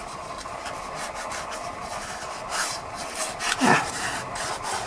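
Fingers rubbing decorator's tape down along a glued edge: soft, quiet rubbing and rustling, with a few slightly louder scrapes about three to four seconds in.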